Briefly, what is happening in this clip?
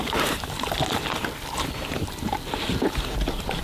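African wild dogs at a fresh impala kill: faint short squeaky, bird-like calls mixed with scattered snaps and clicks of tearing and chewing at the carcass.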